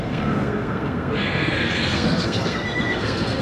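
A horse whinnying faintly from about a second in, over a low steady background.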